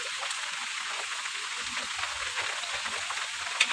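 Steady hiss of heavy rain falling on flood water, with a few soft low sloshes of wading about halfway through.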